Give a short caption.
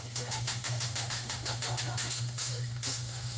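Rice frying on a teppanyaki griddle, sizzling, while the chef's metal spatulas clatter and scrape against the steel hotplate.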